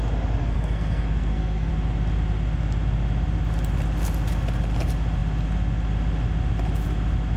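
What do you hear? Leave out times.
Steady low rumble of road traffic crossing the highway bridge overhead, droning evenly throughout.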